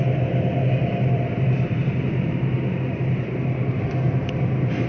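Steady low hum of supermarket refrigeration, the open chilled meat case and store air handling, with a faint tick or two of plastic-wrapped meat trays being handled.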